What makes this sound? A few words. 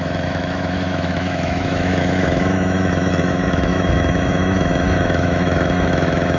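RC helicopter engine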